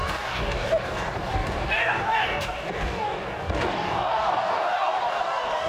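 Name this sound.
wrestling ring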